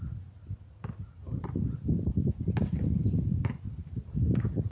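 A basketball bouncing on a concrete court: a handful of sharp thuds at uneven spacing, over a low rumbling noise.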